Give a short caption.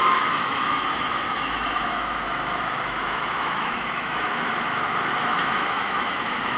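Racing go-kart engine running continuously, its pitch climbing and dropping again and again as the revs rise and fall.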